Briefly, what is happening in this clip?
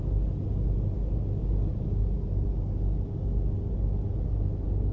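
Ferry's diesel engines running steadily under way, a loud, constant low drone with a steady hum.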